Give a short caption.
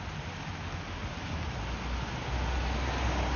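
Road traffic passing on a wet road.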